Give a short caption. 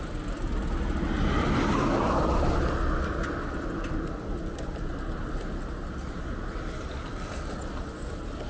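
Road traffic heard from a street.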